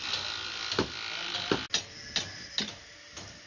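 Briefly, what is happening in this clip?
Hammers knocking on formwork and rebar.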